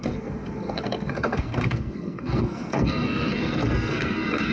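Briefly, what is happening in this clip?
HP Officejet 4500 inkjet all-in-one printer printing a colour page: a run of motor whirring and repeated mechanical clicks as the page feeds out.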